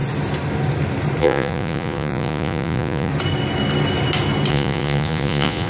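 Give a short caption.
Urad dal, dried red chillies and seeds sizzling in hot oil in a kadhai as a tadka, while a spatula stirs and scrapes them with frequent small clicks against the pan. The dal is being roasted in the oil.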